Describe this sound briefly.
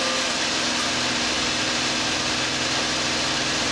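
Hydromat EPIC R/T 32/45-16 CNC rotary transfer machine running, its tool spindles cutting brass valve parts under coolant.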